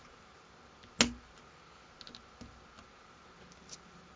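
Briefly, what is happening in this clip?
Plastic building bricks clicking and snapping as small pieces are pressed onto a baseplate: scattered faint clicks, with four sharper snaps spread through.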